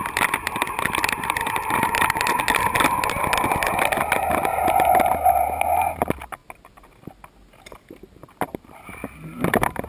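Underwater sound through a camera's waterproof housing as it moves through the sea: water rushing and rattling with many clicks, and a steady whine that sinks slightly in pitch. The whine cuts off about six seconds in, leaving a quiet stretch, then irregular clicks and knocks near the end.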